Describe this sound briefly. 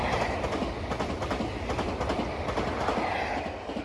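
Double-deck electric trains passing one after another.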